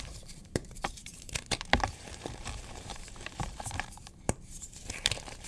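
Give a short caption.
Blocks of gym chalk being crushed and crumbled by hand in a tub of loose chalk powder: dry crunching and crackling with sharp little snaps as pieces break, coming in repeated handfuls with brief quieter pauses between.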